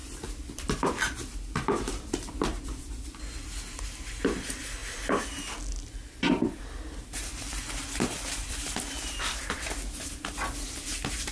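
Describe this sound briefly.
Irregular sharp taps and knocks of a metal dough scraper cutting bread dough against a floured wooden board, with the dough being handled and shaped into balls.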